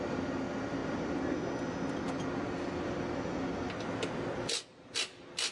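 Steady hum of assembly-plant machinery with a few faint ticks. About five seconds in, three short sharp bursts come in quick succession.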